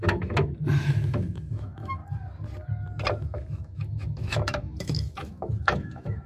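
Irregular metal clinks, knocks and scrapes of drum brake shoes and their return springs being pried off the backing plate with a screwdriver.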